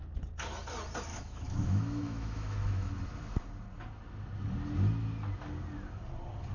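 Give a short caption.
Old pickup truck's engine running at a low idle.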